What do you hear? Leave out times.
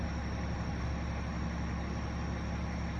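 Parked fire engine's engine idling steadily, a constant low hum with a thin steady high-pitched whine above it.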